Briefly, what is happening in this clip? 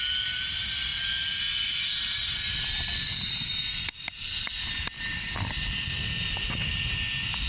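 Zipline trolley pulley running along a steel cable.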